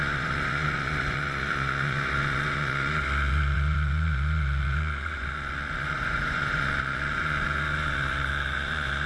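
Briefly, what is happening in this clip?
Paramotor's Radne Raket 120 two-stroke engine and propeller running steadily in flight.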